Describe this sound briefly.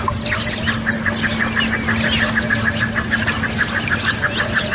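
A flock of ducks, garganey among them, calling: many overlapping short squeaky calls.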